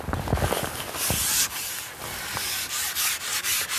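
A carbon fishing pole being handled and shipped back while a hooked fish is played: a few low knocks in the first second, then quick repeated rubbing strokes, about four a second.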